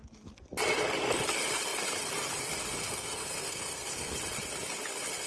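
Deer feeder's timed spinner motor starting about half a second in and flinging shelled corn, a loud steady whirring spray that lasts about five seconds and cuts off near the end: a test run of the feeder.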